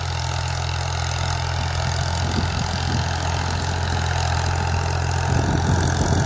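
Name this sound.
tractor engine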